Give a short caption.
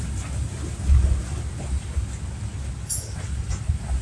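Freight train's cars rolling past at close range: a steady, uneven low rumble with scattered sharp metallic clicks.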